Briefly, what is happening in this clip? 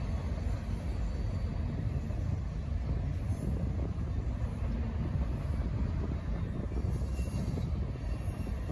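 Double-stacked container cars of a long BNSF freight train rolling past with a steady, loud rumble of wheels on rail.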